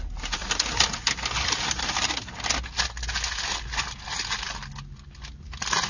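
White paper takeaway bag crinkling and rustling as it is picked up and opened by hand: a quick, irregular run of crackles, easing off for a moment about five seconds in.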